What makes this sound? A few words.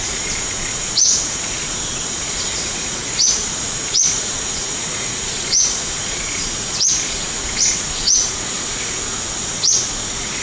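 bird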